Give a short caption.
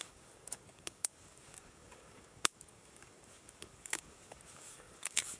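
Small wood campfire of dry twigs and split kindling crackling, with sharp pops scattered throughout.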